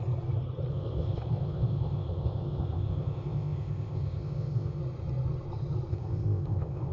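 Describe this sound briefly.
Muffled underwater sound of a snorkeller: a steady low rumble.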